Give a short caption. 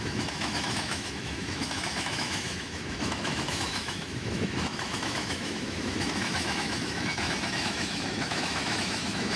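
Freight train cars (tank cars, covered hoppers, boxcars and flatcars) rolling past close by: a steady loud rumble and rattle, with repeated clacks as the wheels pass over rail joints.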